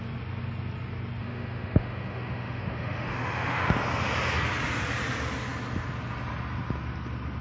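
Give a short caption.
Outdoor ambience.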